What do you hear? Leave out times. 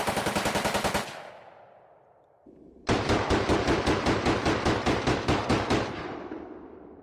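AK-47-style rifle bump-fired through a homemade bump fire stock.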